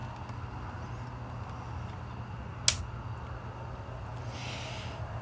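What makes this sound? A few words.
click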